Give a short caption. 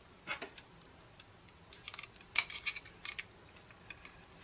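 Metal rotisserie spit and fork clicking and clinking against each other and the metal baking sheet as the fork is slid onto the spit and fitted. The clicks are scattered.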